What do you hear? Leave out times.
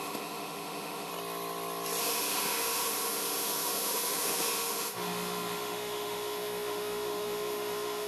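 Steady electric motor hum made of several fixed tones.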